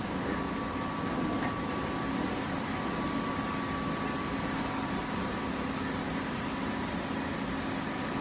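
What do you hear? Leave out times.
Hydraulic horizontal baler running: a steady machine hum with a few held tones, no distinct strokes or impacts.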